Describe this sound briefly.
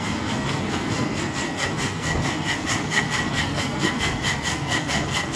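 Small steam tank locomotive working past while hauling two open carriages.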